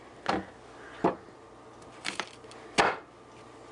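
Kitchen knife chopping ears of corn in half on a wooden cutting board: about five sharp, unevenly spaced knocks as the blade cracks through the cob and hits the wood.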